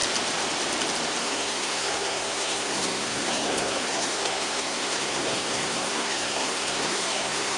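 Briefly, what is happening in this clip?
Steady rain from a thunderstorm falling, an even hiss that doesn't let up.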